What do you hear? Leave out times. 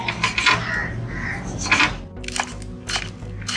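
Kitchen knife chopping tomatoes on a small wooden board over a steel plate: sharp knocks at an irregular pace, about ten in all.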